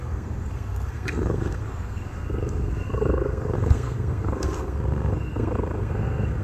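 A heavy 7.5 kg domestic cat purring steadily, a low pulsing purr that the owner likens to a tank.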